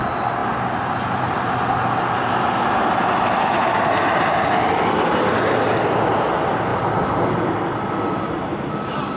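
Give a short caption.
Work-vehicle engines running.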